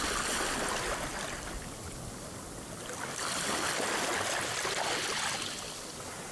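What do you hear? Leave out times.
Gentle waves lapping a rocky shore.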